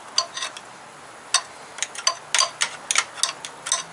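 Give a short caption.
Screwdriver tip scraping and picking old RTV sealant off the valve-cover sealing surface of a 1.8T cylinder head: irregular runs of sharp metal clicks and scratches.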